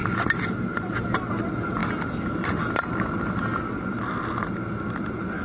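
Jet airliner cabin noise on final approach with flaps extended: a steady rumble of engines and airflow with a steady whine above it, and a few short clicks and rattles.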